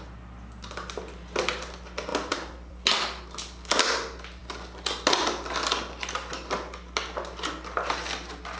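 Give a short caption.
Tightly sealed packaging of a makeup brush set being wrestled open by hand: a run of irregular crackles and snaps.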